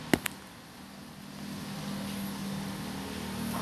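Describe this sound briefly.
Clicks and knocks of hands and parts being worked inside a car door during a window regulator repair.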